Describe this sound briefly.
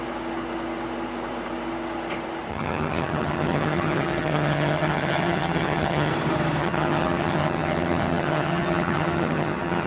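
Mitsubishi Fuso QKG-MP38FK city bus's inline-six turbo diesel (6M60) running.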